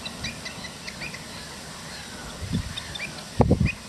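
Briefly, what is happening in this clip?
Many wetland birds calling together, a steady chatter of short overlapping calls.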